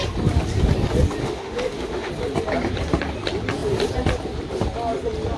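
Distant, indistinct voices over a low gusty rumble of wind on the microphone, with scattered faint clicks.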